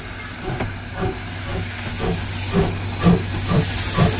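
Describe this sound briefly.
Steam locomotive C58 363 pulling away.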